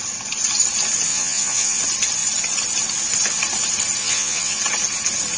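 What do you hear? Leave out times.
Cornflour-battered bhetki fish pieces deep-frying in hot oil in a wok: a steady high sizzle with scattered sharp crackles and pops as the pieces bubble.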